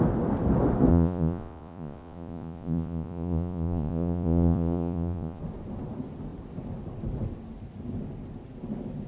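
Rolling thunder: a low rumble that builds at the start, swells again about four and a half seconds in, then slowly fades away.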